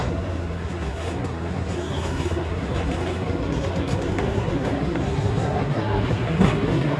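Amtrak Cascades Talgo passenger train rolling past: wheels clicking over the rail joints, with a few short high-pitched squeals, over a steady low hum that grows gradually louder as the locomotive at the rear end approaches.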